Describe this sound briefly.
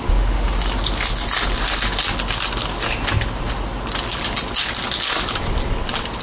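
Foil trading-card pack wrappers being torn open and crinkled by hand, faint, in short sharp rips and crackles at irregular intervals.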